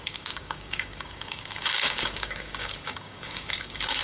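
Clear resealable plastic bag crinkling as it is handled and opened by hand, with small rustles throughout and louder crackling bursts about two seconds in and again near the end.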